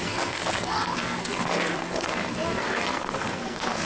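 Footsteps on a sandy, gravelly path, irregular crunching steps of people walking, with faint voices in the background.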